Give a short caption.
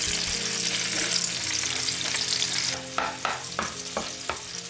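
Mushrooms, shishito peppers and salmon frying in butter in a nonstick pan, a steady sizzle with spatula clicks and scrapes against the pan.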